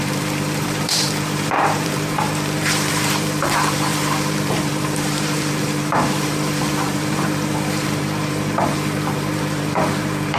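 Tomatoes, peas and beans sizzling in a frying pan while a wooden spatula stirs them, knocking against the pan every second or two. A steady low hum runs underneath.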